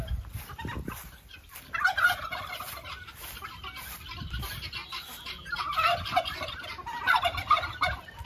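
Domestic turkeys gobbling in several rapid, rattling bursts, about one and a half seconds in and again twice near the end.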